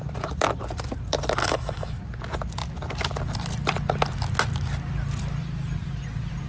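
Sharp plastic clicks and knocks as a hand handles and fits a part onto a plastic toy excavator, about half a dozen scattered clicks with the loudest about four and a half seconds in, over a faint low hum.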